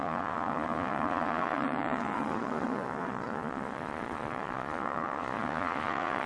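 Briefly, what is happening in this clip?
Steady road traffic on a busy city street, with cars passing and the noise swelling as vehicles go by.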